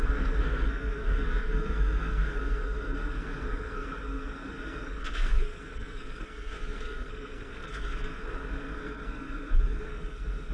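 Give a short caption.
Adventure motorcycle running steadily along a rough mountain road, heard from on board, with wind buffeting the microphone in a heavy low rumble. A few sharp knocks break through.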